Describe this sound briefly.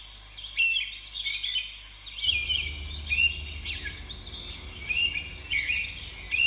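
A chorus of songbirds singing, with many short overlapping chirps and trills throughout, over a steady high hiss.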